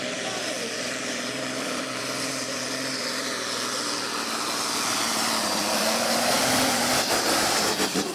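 Diesel pulling tractor at full power dragging a weight sled, its engine running hard and getting louder toward the end of the pull. Near the end it throttles back as the tractor comes to a stop.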